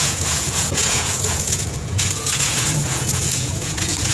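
Hands squeezing and crumbling clumps of dry, gritty sand-dirt: a continuous fine crunching crackle of many small clicks as the clumps break and grains trickle down. The audio is sped up to 1.5x.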